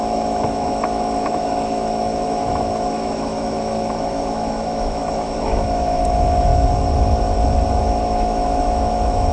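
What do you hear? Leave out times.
Steady hum made of several fixed tones.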